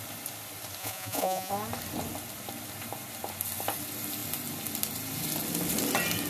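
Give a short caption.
Minced meat, onion and green pepper frying in a metal saucepan with a steady sizzle. A wooden spoon stirs them, with short scrapes and clicks against the pan.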